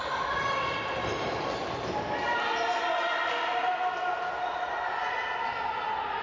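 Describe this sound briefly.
Handball bouncing on a wooden sports-hall floor as it is dribbled, mixed with players' and spectators' calls and shouts, all echoing in a large hall.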